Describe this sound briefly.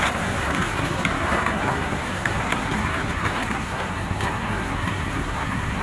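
Steady drone of a river vessel's engine, with a dense crackling of broken ice floes grinding against the hull as it moves through ice.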